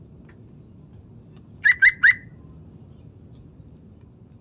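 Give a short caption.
Yellow-vented bulbul singing.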